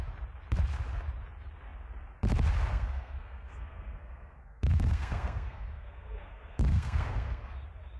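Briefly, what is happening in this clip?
Artillery shells exploding during a live-fire drill.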